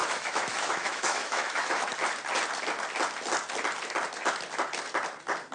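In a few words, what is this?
audience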